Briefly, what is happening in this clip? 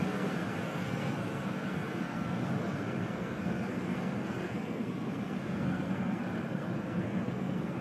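Steady engine and road noise of a vehicle being driven, heard from inside its cab, with a low hum under a broad even rush.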